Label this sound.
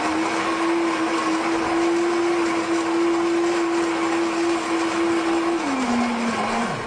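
espresso machine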